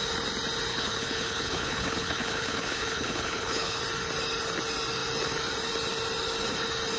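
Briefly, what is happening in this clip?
Miyako electric hand mixer running steadily, its twin beaters whipping a pink cheese drink mix in a plastic bowl until it thickens and froths.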